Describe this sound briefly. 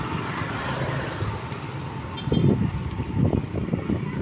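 Roadside street traffic: motorcycles and motorcycle tricycles passing one after another.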